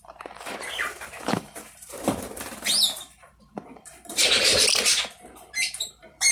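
Two small pet parrots bickering over a canvas tote bag: scratching and rustling on the fabric, with a few short squawks and a loud flurry of squawking and flapping about four and a half seconds in.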